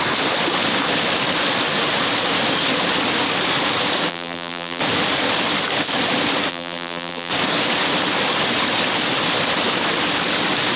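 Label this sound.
stream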